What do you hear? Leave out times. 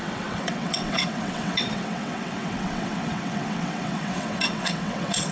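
Steel wrenches clinking against the milling machine's footstock and table while the footstock is adjusted.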